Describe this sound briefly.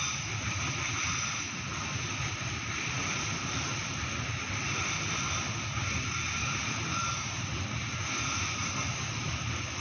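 Long Babaranjang coal train's open coal wagons rolling past, a steady rumble and clatter of steel wheels on rail, with high-pitched ringing or screeching that comes and goes.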